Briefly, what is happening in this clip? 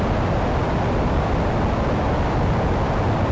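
Steady rush of airflow over a camera mounted on the wing of an electric Sonex Xenos in cruise flight. There is no distinct engine or motor note, only an even, deep rushing that never changes.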